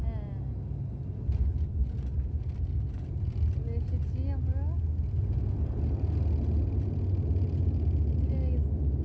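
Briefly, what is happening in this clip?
Cabin noise of an ATR 72-600 twin turboprop during its landing roll: a steady low rumble from the propeller engines and the wheels on the runway.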